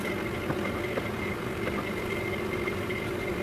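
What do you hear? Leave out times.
Metal lathe running steadily, turning a jointer cutter-block shaft against a dial indicator to check its runout: a steady hum with a thin high whine.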